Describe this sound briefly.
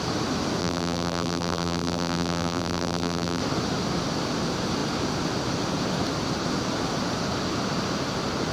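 Mountain river rushing over rocks.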